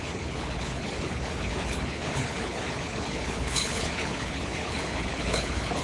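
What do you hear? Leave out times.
A steady rushing noise with a low hum underneath it, broken by a few faint, light knocks.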